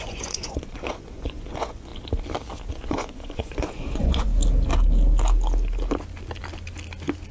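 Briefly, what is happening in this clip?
Close-miked eating: biting, tearing and chewing meat off a whole cooked animal head, with many wet clicks and crunches.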